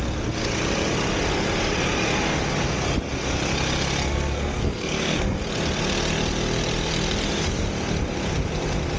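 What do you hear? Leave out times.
WMoto RT3 250 cc maxi scooter riding at a steady cruising speed: a continuous engine drone mixed with wind rushing over the microphone.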